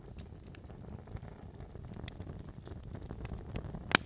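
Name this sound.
mouse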